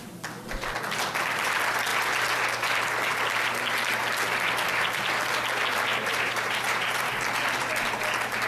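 Conference audience applauding, the clapping building up over the first second and then holding steady.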